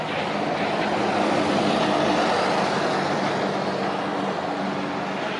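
Road traffic on a city street: a passing vehicle's noise swells to its loudest about one and a half to two and a half seconds in and then eases off, over a faint steady low engine hum.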